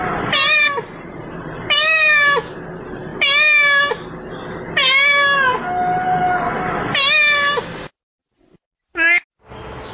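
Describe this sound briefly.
Domestic cat meowing over and over.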